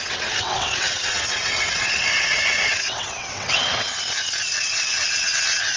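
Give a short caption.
Cordless Milwaukee angle grinder grinding down the steel of a railroad switch point: a loud, steady hiss with a wavering high whine from the disc on the rail.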